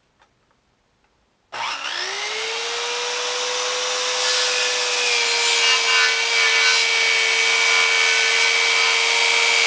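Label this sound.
circular saw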